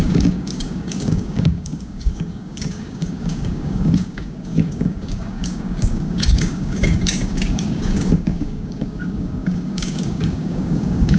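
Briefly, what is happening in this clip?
Eurasian tree sparrows pecking sunflower seeds from a stainless steel tray: quick, irregular taps and clicks of beaks on metal and seed.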